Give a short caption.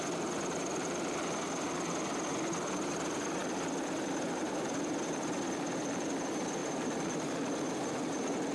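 Chinese Navy helicopter hovering low overhead: a loud, steady rush of rotor and turbine noise, with a thin steady high whine above it.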